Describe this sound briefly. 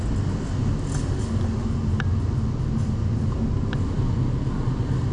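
Steady low rumble of movement noise from a body-worn camera on a player moving through an indoor airsoft arena.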